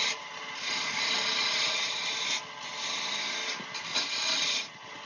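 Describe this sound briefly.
A turning tool scraping against wood spinning on a wood lathe, over a steady hum. The scraping stops and resumes many times in short breaks.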